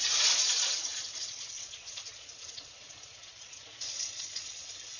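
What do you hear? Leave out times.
A batter-coated karpooravalli (Indian borage) leaf is dropped into hot oil in a steel kadai.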